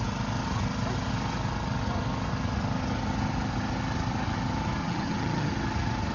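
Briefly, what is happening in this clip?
A small engine running steadily with an even low drone.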